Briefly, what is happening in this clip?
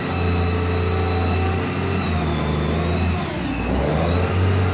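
Crane truck's engine running steadily.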